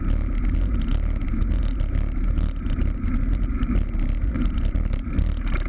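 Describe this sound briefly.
Steady wind rush and low rumble on a bicycle-mounted camera's microphone as a road bike rides along, mixed with tyre noise on the asphalt.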